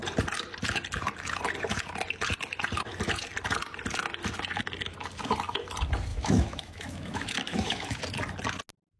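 A dog eating raw chicken: wet, smacking chewing and slurping with many small clicks. It cuts off suddenly about eight and a half seconds in.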